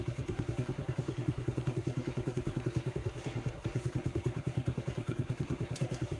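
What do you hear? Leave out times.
Yamaha Sniper 135's single-cylinder engine idling steadily, heard close to the exhaust.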